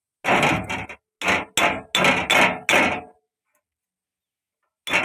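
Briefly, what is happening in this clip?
A small hammer striking the worn clutch release bearing and its collar from a John Deere 5310 tractor.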